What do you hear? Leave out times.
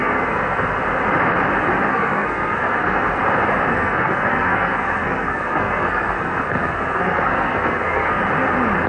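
Weak shortwave AM reception of Radio Congo on 6115 kHz through a Kenwood TS-2000 receiver: a steady, muffled static hiss with a faint voice barely showing through the noise.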